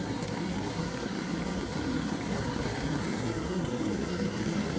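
Engine of a radio-remote-controlled machine idling steadily, a low, even rumble.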